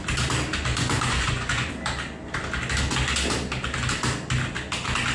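Fast typing on a computer keyboard: a steady run of keystroke clicks that stops near the end.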